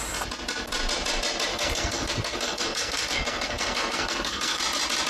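Small hammer tapping rapidly on metal inlay set into a carved wooden lid, many light, even taps a second, starting about half a second in.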